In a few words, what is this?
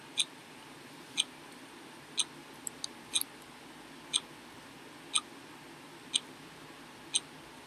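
ticking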